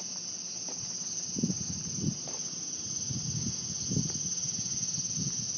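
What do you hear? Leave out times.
A steady, high-pitched insect drone.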